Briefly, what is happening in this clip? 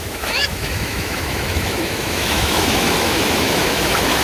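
Small ocean waves breaking and washing through the shallows.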